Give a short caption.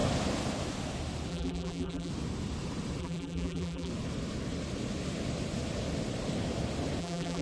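Ocean surf.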